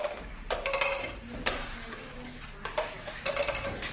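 Plastic cups being flicked over and set down on a table in the cup-flipping game: a run of light, irregular plastic clacks and taps.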